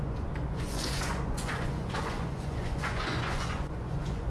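Scraping and rustling handling noises, several in a row, as a phone and paper are moved about on a workbench cutting mat, over a low steady hum.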